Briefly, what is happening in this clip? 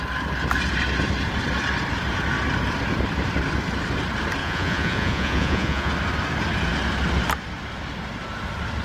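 Union Pacific diesel-electric freight locomotive running as it rolls slowly past.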